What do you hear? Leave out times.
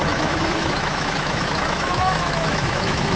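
Motor vehicle engines running steadily as cars drive slowly through a lot beside a parked coach bus, with people talking faintly in the background.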